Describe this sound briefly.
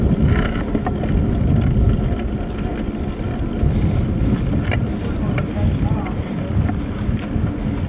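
Wind buffeting the microphone of a handlebar-mounted camera, with tyre and road rumble from a road bike riding in a pack of cyclists.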